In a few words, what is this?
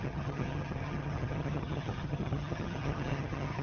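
wind noise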